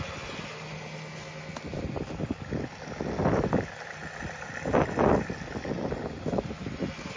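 Diesel fuel dispenser's pump running noisily with a steady hum as it delivers fuel through the nozzle into a car's tank. Two louder rushing swells come about three and four and a half seconds in.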